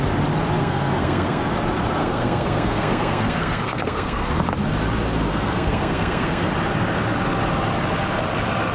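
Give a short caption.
Street traffic.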